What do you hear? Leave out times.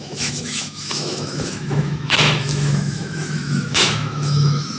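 Finger joints cracking as a masseur pulls a client's fingers one at a time.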